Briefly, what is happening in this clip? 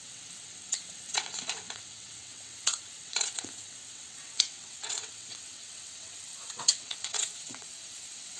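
Brittle bari (dried lentil dumplings) cracking and crunching as fingers break them into small pieces over a plate.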